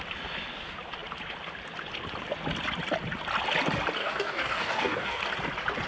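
River water splashing and lapping at the bank as a carp is slipped back into the water, with wind on the microphone.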